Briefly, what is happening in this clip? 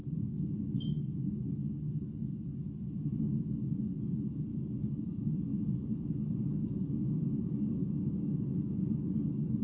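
Loud, steady low rumble of a hand pressed against the phone and rubbing over its microphone.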